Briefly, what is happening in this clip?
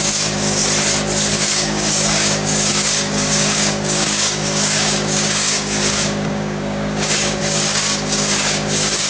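Long one-man crosscut saw being pulled and pushed rapidly through a thick log.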